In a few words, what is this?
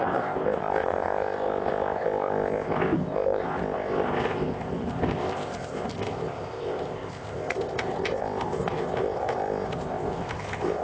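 airplane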